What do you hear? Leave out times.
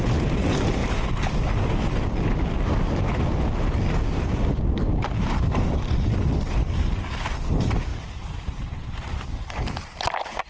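Cross-country skis gliding and scraping over groomed snow, with wind buffeting the microphone as the skier moves at speed.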